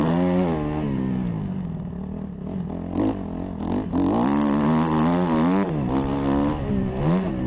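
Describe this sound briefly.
Kawasaki KX 250F's four-stroke single-cylinder engine revving up and dropping off again and again as the dirt bike is ridden around a motocross track, heard from a camera mounted on the bike.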